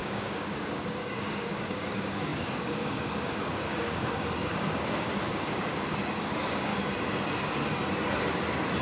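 Freight train of autorack cars rolling past, a steady noise of steel wheels on the rails.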